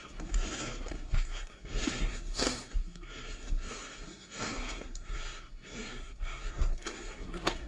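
1983 Maico 490's two-stroke single-cylinder engine running at low speed on the trail, uneven, with irregular knocks and rattles from the bike.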